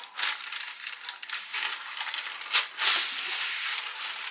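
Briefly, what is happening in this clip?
Parchment paper crinkling and crackling as it is pulled from its cardboard box and spread over a metal baking sheet, with many small crackles.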